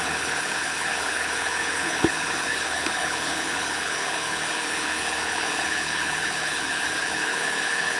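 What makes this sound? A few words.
boat engine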